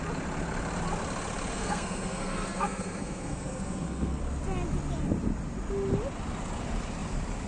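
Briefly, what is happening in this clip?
Steady road and engine noise heard inside a moving car's cabin.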